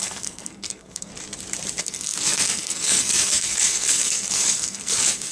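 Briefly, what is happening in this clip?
Thin plastic bags crinkling as they are handled and opened out by hand, in irregular crackly bursts.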